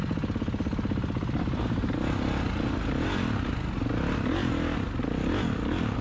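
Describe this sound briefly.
Dirt bike engine running while the bike is ridden, heard close up from the rider's own bike, with the throttle working up and down.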